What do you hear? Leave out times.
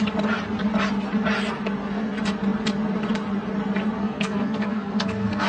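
Close-up eating sounds: chewing and smacking on a mouthful of salted chicken and stir-fried greens, with many small sharp clicks and a few short breathy, slurping smears. A steady low hum runs underneath.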